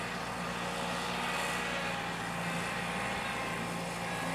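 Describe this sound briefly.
Engine of a small ride-on road roller running steadily as it rolls across a grass field.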